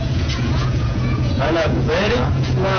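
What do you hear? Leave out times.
A steady low mechanical hum, like a motor running, that starts abruptly with the scene.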